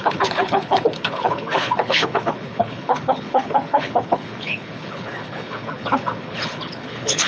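Chickens clucking in quick runs of short calls, busiest about halfway through, as a hen is grabbed in a wire-mesh pen, with scuffling and knocking noises among the clucks.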